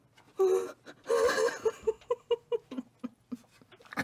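A woman squealing in disgust and then whimpering in a run of short, quick cries that drop lower in pitch, with a sharp click near the end.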